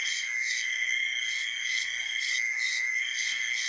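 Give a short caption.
Mole cricket, field cricket and giant water bug calls mixed together.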